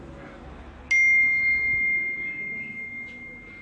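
A struck object ringing: one sharp hit about a second in, then a single clear high ring that fades away over about three seconds.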